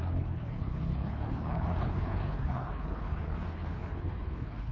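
A motor vehicle driving past on the street: a steady low rumble.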